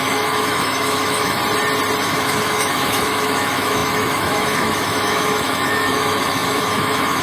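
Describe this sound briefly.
Metal lathe running, its chuck spinning while a turning tool cuts a small metal part: a steady machine hum with several steady whining tones over it.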